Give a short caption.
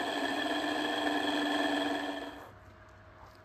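The electric drive motor of a Myford ML7 lathe running steadily with no load, a hum with a whining, rough edge from its motor bearings, which the owner suspects have seen better days.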